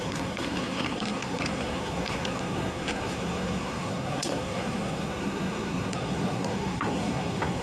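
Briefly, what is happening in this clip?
Brass line-set coupler fittings clicking and clinking against each other and the copper tubing as they are threaded together by hand: scattered light metallic ticks.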